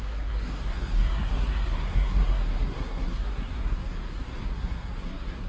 cologne, an sankt agatha, parkhaus
parkhausbetrieb, nachmittags - anfahrende fahrzeuge, quietschen der reifen auf glattem belag, eine entfernte hupe
soundmap nrw:
social ambiences/ listen to the people - in & outdoor nearfield recordings